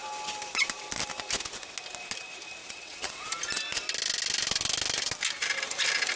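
Metal hand tools and parts clicking and knocking on a workbench as they are handled, with a run of rapid, evenly spaced clicks lasting about a second just past the middle.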